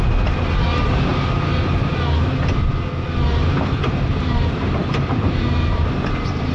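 Volvo tracked excavator's diesel engine running while the boom and bucket work, a low rumble with a steady whine above it. Sharp clicks and knocks come now and then.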